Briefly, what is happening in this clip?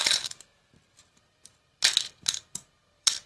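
Irregular clatter, knocks and rattles from handling an opened computer power supply, its circuit board and metal casing being moved and turned over on a bench, in clusters with quiet gaps between.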